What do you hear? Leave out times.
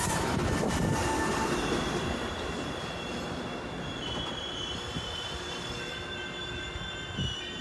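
Metra bilevel commuter train rolling past and slowing to a stop, with a few knocks from the wheels early on and a high, steady squeal from the wheels and brakes that holds as the sound of the passing cars fades away.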